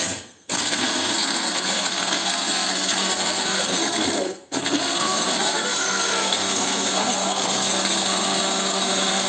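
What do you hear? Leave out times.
A small electric blender grinds a batch of field crabs with water into a slurry for crab soup. After scattered clicks and knocks as the jar is handled.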